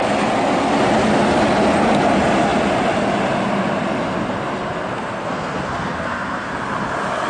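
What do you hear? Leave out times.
Heavy diesel semi-trucks driving past on a highway, engines and tyres loud. A Mercedes-Benz Actros with double dump trailers runs first.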